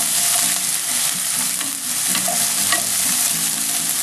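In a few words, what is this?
frying onion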